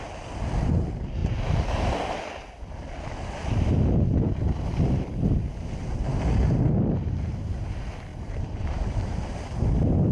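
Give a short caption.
Wind buffeting the microphone of a skier's GoPro during a downhill run, with the hiss of skis scraping over granular snow.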